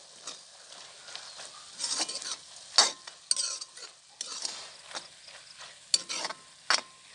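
A metal ladle stirs beef tripe with ginger and chillies around a metal wok, scraping and clacking against the pan over a light sizzle of frying. Several sharp clacks stand out, the loudest about two and a half seconds in.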